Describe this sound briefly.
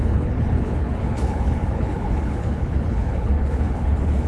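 Steady low rumble of a large motorhome's engine and tyres at highway speed, heard from inside the cab.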